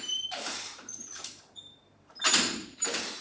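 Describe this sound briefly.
Reps of a single-arm landmine press with a plate-loaded barbell.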